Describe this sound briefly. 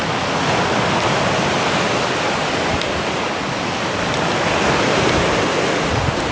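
Sea surf washing on a shingle beach: a steady rush of noise that swells gently a couple of times, with light wind on the microphone.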